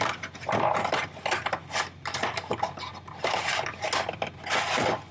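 Packaging being handled and opened by hand: irregular crinkling, rustling and small clicks, a few louder crackles among them.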